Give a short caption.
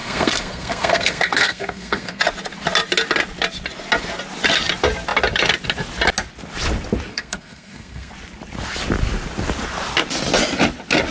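Thin aluminium camp gear being handled and set up: a folding slatted table and a hinged aluminium windbreak give irregular clanks, clicks and rattles of light metal panels.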